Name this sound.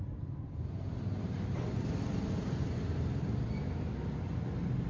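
motorbike traffic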